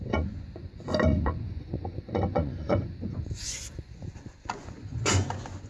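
Irregular metal knocks, clanks and rubbing as a wrench turns the combine's drive by hand, with a louder knock about five seconds in.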